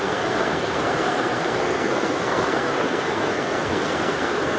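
Steady rush of running water from a stream, setting in abruptly just after the start and holding even throughout.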